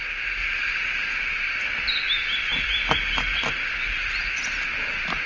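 A steady high-pitched chorus of calling animals, with a quick run of about eight short chirps a couple of seconds in. A few soft knocks of the fillet knife against the wooden chopping board come around three seconds in and once more later.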